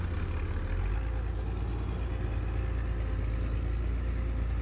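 Isuzu 6BG1 six-cylinder diesel engine of an XCMG XE215C crawler excavator running steadily, heard close up. Its low note shifts about a second in.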